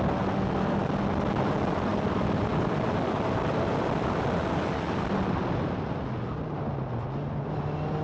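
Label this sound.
race car engine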